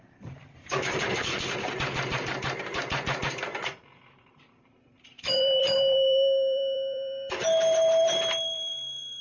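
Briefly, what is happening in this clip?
A freshly rebuilt chime unit in a 1973 Williams electromechanical pinball machine.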